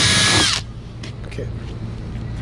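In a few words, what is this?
drill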